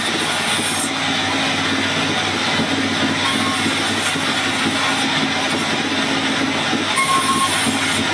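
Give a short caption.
Industrial band saw running steadily as logs are pushed through it.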